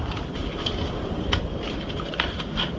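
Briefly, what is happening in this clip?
Small cardboard jewelry boxes and their packaging being handled and opened: irregular light clicks, taps and rustling.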